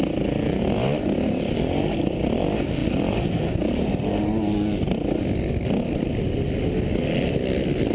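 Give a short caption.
Motocross bike engine heard close up from on the bike during a race, revving hard and easing off again and again as the rider works through the gears and corners, so the engine note keeps rising and falling.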